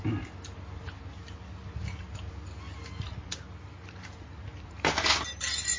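Someone eating a cooked dog leg joint with his hands: small clicks and mouth noises, then a louder noisy burst of biting and tearing at the meat about five seconds in. A standing electric fan hums steadily underneath.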